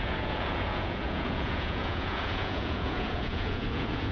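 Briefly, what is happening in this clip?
Heavy jet airliner taking off, its engines at takeoff thrust giving a loud, steady rumble, with a faint whine that drops slightly in pitch.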